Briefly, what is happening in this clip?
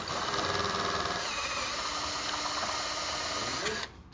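Ryobi cordless drill running steadily as it drills out the nose-gear mount of a foam RC plane, widening the hole for a thicker landing-gear shaft.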